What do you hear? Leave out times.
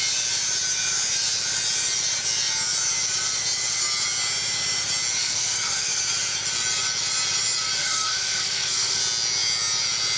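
Handheld angle grinder with its disc biting into a steel beam of a weighbridge frame: a continuous loud grinding whine and hiss.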